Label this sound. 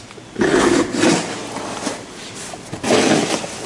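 snow shovel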